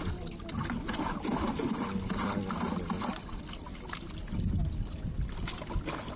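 Small fish flapping and splashing in shallow water held in a net while hands sort through them: irregular wet slaps and clicks over trickling water.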